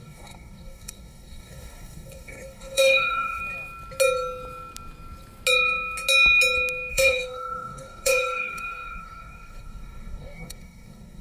Les vaches du Mont Bochor / Cows at the Mont Bochor. Binaural recording.